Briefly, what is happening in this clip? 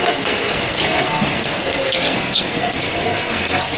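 Handling noise from a plastic tripod pan head being turned and worked by hand: faint, scattered small clicks and light rustling.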